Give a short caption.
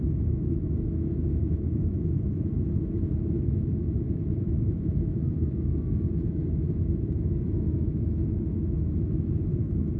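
Boeing 737-800's CFM56-7B turbofan engines and the rushing airflow, heard inside the cabin during the climb after takeoff: a steady, low, even rush of noise with no change.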